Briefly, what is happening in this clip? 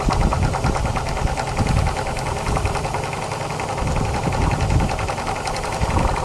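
Twin-cylinder Martin Balis model steam engine running fast on boiler steam at about 40 psi, a rapid, even mechanical beat over a steady hum, with occasional low thumps.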